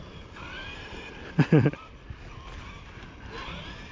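Dog barking in one quick burst of barks about one and a half seconds in, over the rising and falling whine of a Traxxas Sledge RC monster truck's brushless electric motor.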